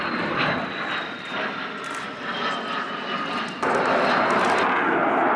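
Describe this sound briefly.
Jet noise from a Belgian F-16A MLU Fighting Falcon's Pratt & Whitney F100 turbofan as the fighter flies a display.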